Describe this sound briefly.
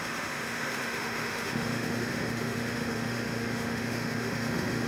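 10 hp snowblower engine running steadily.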